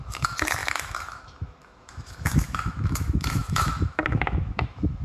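Irregular clicks, knocks and rustling, with low thuds scattered through.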